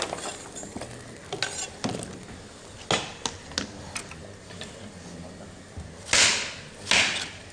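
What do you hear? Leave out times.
Kitchen knife chopping pumpkin on a cutting board: about ten irregular sharp chops, each with a short ringing tail.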